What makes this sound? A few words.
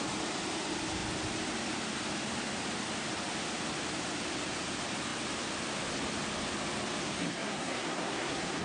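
car wash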